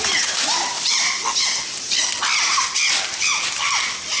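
Several chimpanzees screaming and calling over one another: short, high cries that rise and fall, a few each second.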